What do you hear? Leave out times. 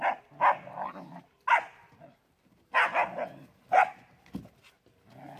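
Several puppies barking and yipping at play, in rapid flurries of short, high yaps with brief lulls between.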